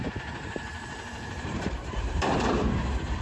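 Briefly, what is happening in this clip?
Natural-gas McNeilus front-loader garbage truck working at the curb.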